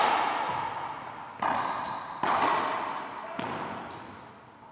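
Racquetball rally: about five sharp cracks of the ball off racquets and walls, each ringing out in the enclosed court's echo, with brief high squeaks of shoes on the hardwood floor between hits.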